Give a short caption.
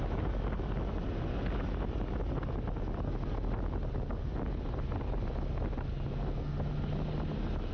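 Off-road vehicle engine running steadily under way over sand, with wind buffeting the microphone.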